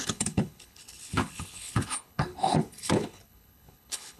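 Handling noise as a removed car evaporator core is turned over in the hands: a series of short rubs and knocks, loudest at the start and about three seconds in, dying away near the end.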